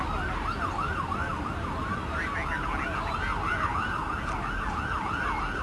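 Police siren yelping, its pitch sweeping quickly up and down about three times a second. About five and a half seconds in it changes to a slower wail that rises and holds high, over a low rumble.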